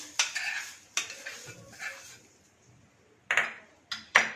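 A metal spoon scraping and tapping a small pan as hot tempering is emptied into a bowl of coconut-milk solkadhi, then a few sharp metal clinks near the end.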